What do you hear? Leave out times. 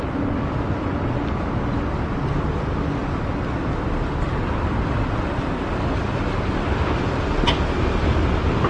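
Steady city background noise, a low hum of distant traffic.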